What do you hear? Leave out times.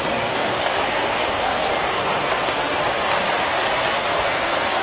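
Floodwater rushing in a fast torrent down a stone-paved street, a loud, steady roar of flowing water.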